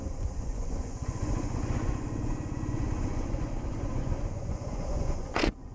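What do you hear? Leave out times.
Motorcycle engine running steadily under way, heard from the rider's seat.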